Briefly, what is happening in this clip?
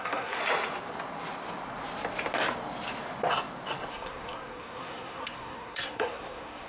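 Handling of a metal tin of cellulose sanding sealer.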